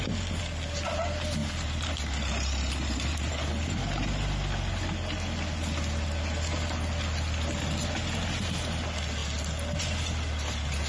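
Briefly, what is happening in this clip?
Forestry tractor's diesel engine running steadily under load as it drags two heavy logs over rough ground, with a few sharp knocks and cracks.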